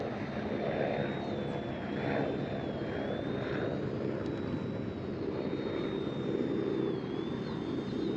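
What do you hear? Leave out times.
ERA C159 mini RC helicopter in flight: a high electric-motor whine that wavers up and down as the throttle changes, over the steady buzz of the rotor blades.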